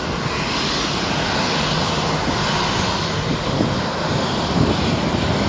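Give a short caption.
Turbofan engines of Boeing 737 and 787 airliners taxiing at low thrust: a steady jet whine over a continuous rush of air, with a low rumble beneath.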